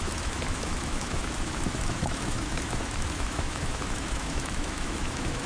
Šlavantas lake, Šlavantai, Lithuania - Hail shower on a frozen lake
Short hail shower on top of the frozen Šlavantas lake. Recorded with ZOOM H5.
Lazdijų rajono savivaldybė, Alytaus apskritis, Lietuva